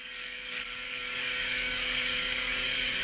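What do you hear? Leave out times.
A 440 Super Stock race snowmobile's two-stroke engine running hard under racing throughput, heard on board with heavy wind hiss.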